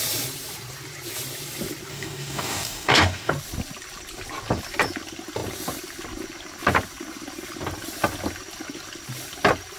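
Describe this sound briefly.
Repeated sharp strikes of a hand tool: a quick cluster of about five blows, scattered single blows.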